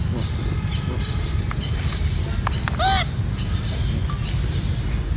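Two short, arching coo calls of a macaque about three seconds apart, each rising and then falling in pitch, over a steady low rumble.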